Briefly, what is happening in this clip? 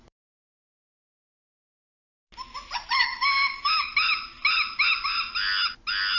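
A monkey calling.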